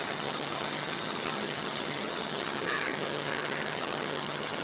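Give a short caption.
Fiber laser marking machine engraving.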